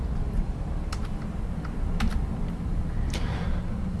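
A few scattered clicks of keys on a computer keyboard, irregularly spaced, over a steady low hum.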